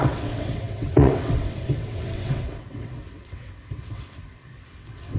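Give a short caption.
Bread dough being kneaded by hand in a glass bowl on a wooden table, with a few sharp knocks of the bowl and hands.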